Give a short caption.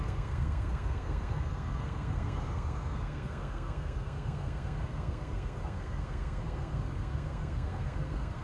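Steady low rumble of a car driving on a snow-packed road, heard from inside the cabin: engine and tyre noise.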